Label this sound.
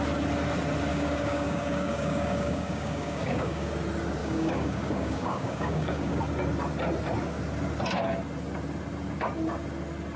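excavator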